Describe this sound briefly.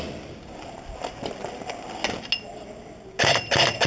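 Airsoft guns firing.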